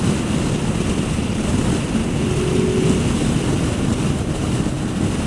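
Honda VFR800 motorcycle at motorway speed: steady wind rush over the microphone and road noise, with the bike's engine running underneath.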